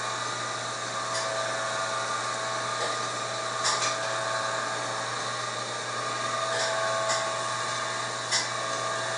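A steady machine hum and whine, with several short sharp knocks and clatters as a wooden-framed tray is slid onto the racks of a baking oven.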